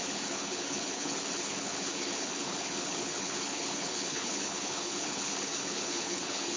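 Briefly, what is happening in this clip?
OMNI CNC router's spindle running steadily as it engraves a pocket into a wooden board: a loud, unchanging hum and hiss of motor and cutter.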